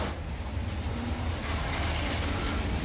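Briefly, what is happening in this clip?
Rainy-weather noise through an open front door.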